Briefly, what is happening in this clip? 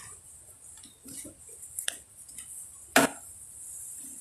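Handling noise from an acoustic guitar being picked up and its strap slipped over the player's head: a few scattered sharp clicks and knocks in otherwise quiet room tone.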